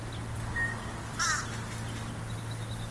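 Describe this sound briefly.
Sandhill cranes calling in short rattling bursts.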